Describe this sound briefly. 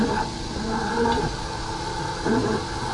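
High-pressure sewer jetter hose spraying water inside a drain pipe, making a steady hiss.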